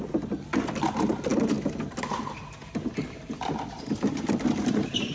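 Plastic pickleballs pouring from a ball basket into the ERNE pickleball machine's plastic hopper: a rapid, irregular clatter of many small knocks as the balls drop and bounce against each other and the hopper.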